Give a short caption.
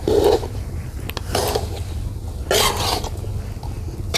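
Metal spatula scraping and clinking against a steel karahi as roasted wheat flour and khoa are stirred together.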